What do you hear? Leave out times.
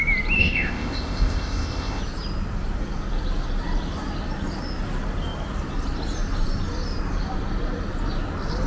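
Outdoor background: a steady low rumble with faint bird chirps now and then.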